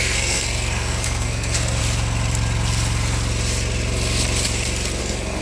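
Engine of a Vermeer SPX25 remote-controlled vibratory plow running steadily, a low even hum that swells slightly about one and a half seconds in.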